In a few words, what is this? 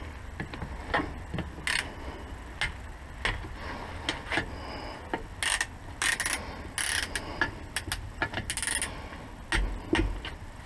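ratchet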